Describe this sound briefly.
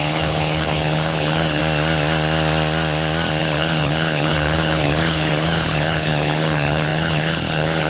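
Small petrol engine of a CY80 mini rotary tiller running at high revs under load, its pitch wavering constantly as the tines dig into hard, uncultivated soil.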